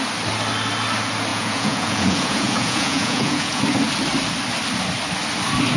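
Steady rushing noise of wind and sea by the shore, with a faint low hum during the first two seconds.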